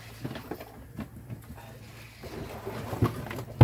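Boat engine running steadily, with scattered knocks and clatter and one sharp, loud knock near the end.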